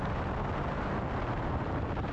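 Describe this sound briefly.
Bass boat running fast across a lake: a loud, steady rush of wind buffeting the microphone, with water and outboard motor noise underneath.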